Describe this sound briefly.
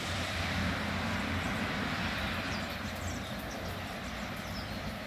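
Outdoor street ambience.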